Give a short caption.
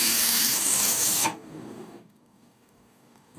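Handheld gas torch hissing loudly as it melts silver in a casting crucible.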